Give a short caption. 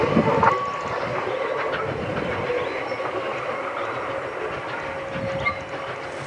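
South African Railways class 19D steam locomotive working a passenger train, heard at a distance.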